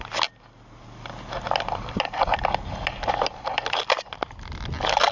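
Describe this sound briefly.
Footsteps and handling noise close to a body-worn action camera: many sharp clicks and knocks with short rustling bursts as a person walks onto a dock and crouches at its edge.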